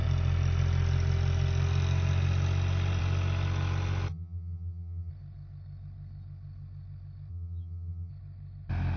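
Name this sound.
tractor engine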